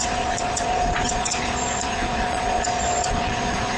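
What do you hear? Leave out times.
Two sharp cracks from neck joints being self-adjusted.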